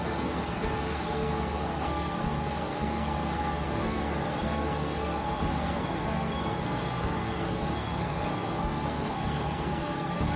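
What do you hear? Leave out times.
Rubasse near-infrared drum coffee roaster running empty while it preheats and holds at its charge temperature: a steady mechanical hum with a constant hiss of air.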